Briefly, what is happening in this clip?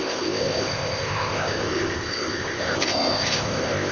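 Upright vacuum cleaner running on carpet, a steady motor whine with its pitch swaying up and down as the head is pushed back and forth.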